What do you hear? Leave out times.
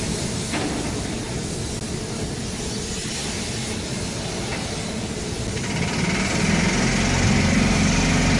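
Loud, steady industrial noise: a hiss and rumble of heavy machinery.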